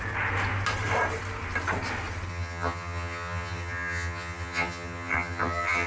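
Chicken and vegetables frying in a nonstick wok with a steady sizzle while a spatula stirs them, scraping and clicking against the pan. Near the end come a few sharper knocks of the spatula on the pan.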